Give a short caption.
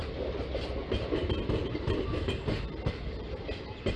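Indian Railways passenger train's coaches rolling past, wheels clattering steadily over the rail joints.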